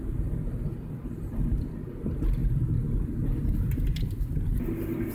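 Steady low road and engine rumble inside the cabin of a moving car.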